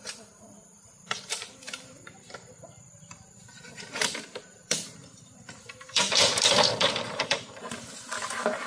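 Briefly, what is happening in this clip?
Irregular sharp knocks and clacks from hand work on bamboo.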